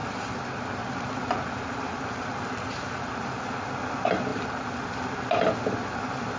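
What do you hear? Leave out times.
Spicy fish curry boiling in a clay pot, a steady bubbling.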